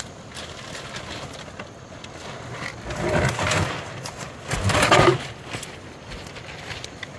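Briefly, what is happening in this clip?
Irregular rustling and crackling, with a few sharp knocks.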